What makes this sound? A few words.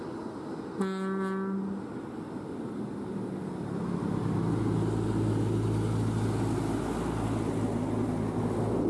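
truck engine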